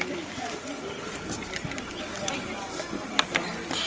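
Distant voices of a group of children and adults chattering on an open football pitch, with a few faint sharp clicks and one clearer click near the end.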